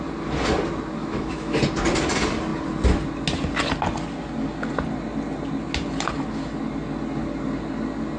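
A wooden spoon turning raw chicken thighs through a thick sauce in a bowl, knocking against the bowl in a few sharp clicks and taps, over a faint steady hum.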